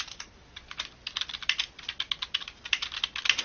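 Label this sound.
keyboard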